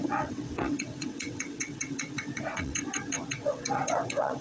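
Ball bearing on a DeWalt angle grinder's armature shaft clicking rapidly and evenly, about six clicks a second after one sharper click, as it is forced round by hand. The bearing is seized with rust and dried-out oil, which is what locked the grinder.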